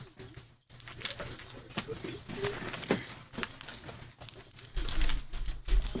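Crinkling and rustling handling noise with scattered sharp clicks. From about five seconds in, louder low thumps and rumbling join in, like knocks against the table or microphone.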